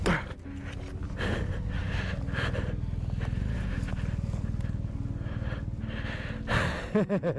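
A motorcyclist breathing hard just after falling off his bike in a rut, over a low steady rumble, with a few short strained groans near the end.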